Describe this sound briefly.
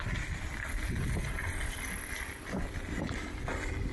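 Bicycle rolling over a rough surface: a steady low rumble from the tyres and wind on the microphone, with scattered knocks and rattles from the bike.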